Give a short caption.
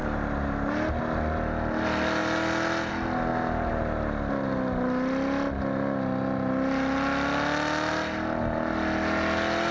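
Chevrolet C7 Corvette Z06's supercharged 6.2-litre LT4 V8 running through an X-pipe exhaust at highway speed. Its engine note climbs and falls repeatedly, with several sudden drops in pitch, and a harsher roar comes and goes with the throttle.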